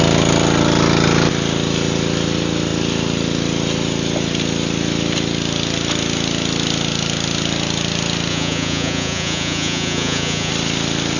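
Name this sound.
pipe knocking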